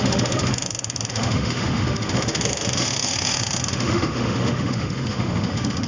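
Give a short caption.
Boat engine running steadily under wind and sea noise.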